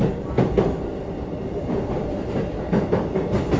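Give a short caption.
Cabin sound of a JR East E233-5000 series electric train running between stations.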